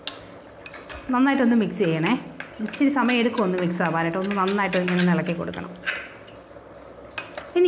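Metal spoon stirring a paste in a ceramic bowl, clinking and scraping against its sides. A person's voice runs over it from about one and a half seconds in until about six seconds in.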